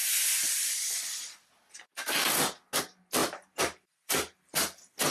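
Old upholstery fabric being pulled and ripped off a wooden rocking chair: a brief rustle, then a regular run of short ripping strokes, about two a second.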